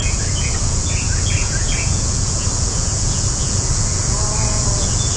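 Outdoor ambience: a steady high insect drone with short bird chirps scattered through it, over a low steady rumble. A brief pitched call sounds about four and a half seconds in.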